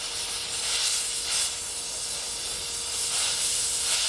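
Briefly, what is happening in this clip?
Oxy-fuel cutting torch running with a steady hiss as it cuts through structural steel.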